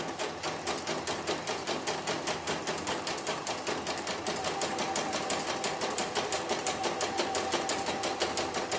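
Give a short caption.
CNY E900 portable computerised embroidery machine stitching a test design, its needle running in a fast, even rattle of stitches.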